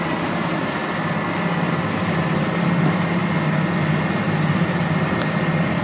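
A boat's engine running steadily, heard from inside the enclosed wheelhouse as a constant low hum over a rushing noise. There are a couple of faint ticks.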